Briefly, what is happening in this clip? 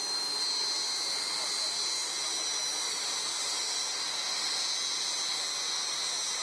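BAE Hawk jet trainer's Adour turbofan running on the ground, a steady high-pitched turbine whine.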